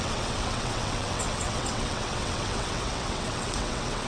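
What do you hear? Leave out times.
Small bird chirping in the distance: quick, very high chirps in groups of two or three, several times, over faint background noise and a steady low hum.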